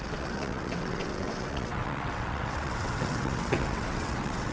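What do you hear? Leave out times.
Steady background ambience.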